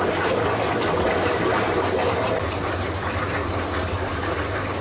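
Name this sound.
finch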